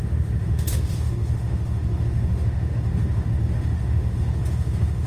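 Steady low rumble of a moving passenger train heard from inside the carriage, with one short click about half a second in.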